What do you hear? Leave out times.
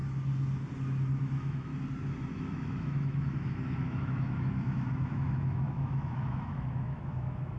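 Piper Malibu single-engine propeller plane taking off under full power.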